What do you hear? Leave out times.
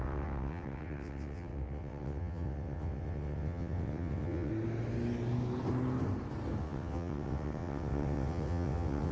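Diesel locomotive approaching at low speed and passing close beneath.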